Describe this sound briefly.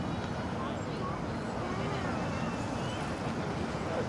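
Steady open-air noise of wind and choppy water, rumbling in the lows, with faint voices in the background.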